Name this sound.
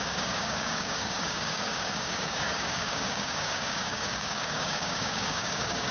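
running water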